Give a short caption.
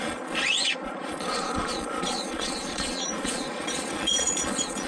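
Fly reel clicking in short rising buzzes and sharp clicks while a hooked white-spotted char is played, over the steady rush of river water.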